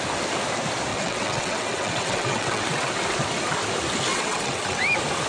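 Steady rushing of a fast-flowing forest river. A short faint chirp sounds about four and a half seconds in.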